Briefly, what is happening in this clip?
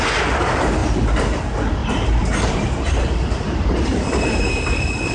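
New York City Subway trains running through an elevated station: a heavy steady rumble of wheels on rails.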